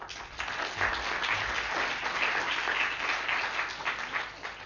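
Audience applauding: the clapping swells over the first second, holds, then thins out and stops abruptly at the end.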